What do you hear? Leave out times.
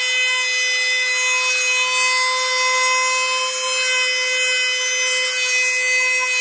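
A small high-speed power tool running with a steady high-pitched whine.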